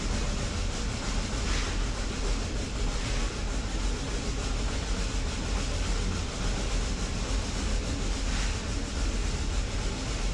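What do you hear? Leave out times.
Steady rumble and rattle of a steam train on the move, its wheels running over the rails, with a few faint clicks here and there.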